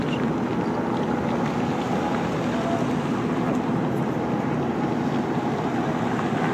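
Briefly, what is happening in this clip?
Vehicles driving slowly past one after another in a long line, a steady hum of engines and tyres on the road.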